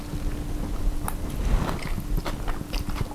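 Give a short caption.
Someone eating fried noodles: chewing, with cutlery clicking and scraping against a small bowl at irregular intervals.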